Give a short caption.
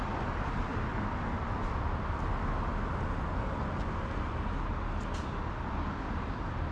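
Downtown street traffic: a steady rumble of passing cars and buses.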